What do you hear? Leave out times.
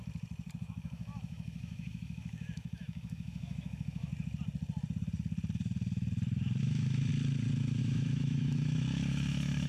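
Quad bike (ATV) engines.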